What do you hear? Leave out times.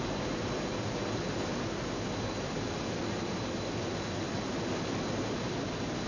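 Coil car mat production line running: a steady rushing machine noise with a thin, steady high whine through it.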